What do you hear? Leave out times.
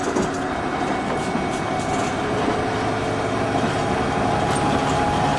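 Running noise inside a KiHa 110 series diesel railcar in motion.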